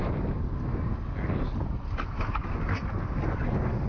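Wind buffeting the microphone, a steady low rumble, with a few brief sharp sounds about two to three seconds in.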